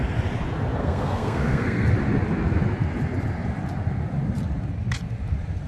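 Wind buffeting the microphone as a steady low rumble, over a wash of outdoor noise that eases slightly after a couple of seconds; a brief high-pitched sound cuts in about four and a half seconds in.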